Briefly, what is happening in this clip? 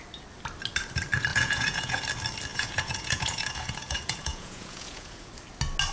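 A spatula stirring coloured jelly liquid in glass mugs, scraping and tapping against the glass, which rings faintly.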